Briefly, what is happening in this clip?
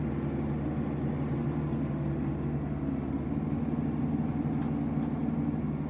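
New Holland C175 compact track loader's diesel engine running steadily while the machine works, lifting its bucket and travelling on its tracks.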